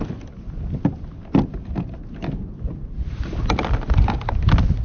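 Wind rumbling on the microphone, heavier about three and a half seconds in, with scattered light knocks and clicks.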